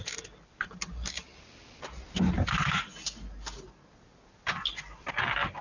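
Typing on a computer keyboard: short irregular bursts of key clicks with brief pauses between them.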